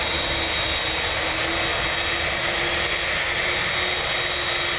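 Jet engines of an Airbus A300B4-605R airliner running at taxi power close by: a steady rumble with a steady high-pitched whine over it.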